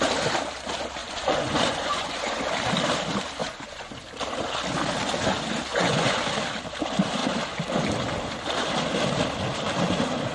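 Water splashing and sloshing as an elephant wades and churns through a muddy river, rising and falling in uneven surges.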